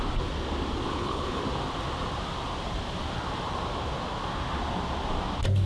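Steady outdoor hiss, then, about five and a half seconds in, a bow shot: a sharp snap as the arrow is released, followed by a few quick clicks.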